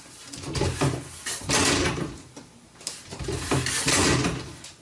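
A cat jumping at a closed door and pulling on its handle, rattling the latch and knocking the door against its frame. It happens twice, each time a couple of light knocks and then a louder clatter.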